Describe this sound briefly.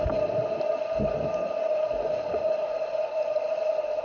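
Swimming-pool sounds during swim training: water splashing and sloshing from swimmers over a steady hum.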